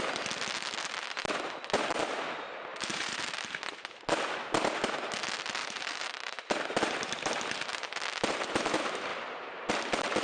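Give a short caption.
Aerial fireworks going off.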